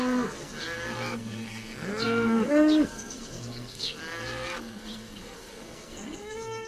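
Several cattle mooing in a string of long calls that rise, hold and fall in pitch, some overlapping; the loudest pair comes about two to three seconds in. The sound cuts off suddenly at the end.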